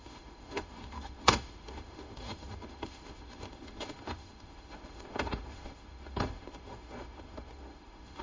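Plastic dash trim bezel of a Jeep Wrangler JK being pressed into place over the dash: a few sharp plastic clicks and knocks, the loudest just before one and a half seconds in, with light handling noise between.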